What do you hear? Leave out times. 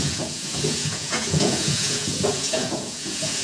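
Potato pieces with ground spices sizzling in hot oil in an aluminium kadai, stirred with a metal spatula that scrapes and knocks against the pan.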